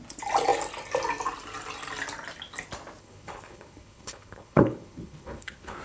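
Close-miked wet mouth sounds of eating fufu and vegetable soup: slurping and smacking for the first few seconds, then quieter chewing clicks, with one sharp knock just before five seconds in.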